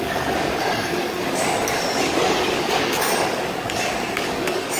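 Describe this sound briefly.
Steady running noise of a stretch hood pallet-packaging line and its roller conveyors.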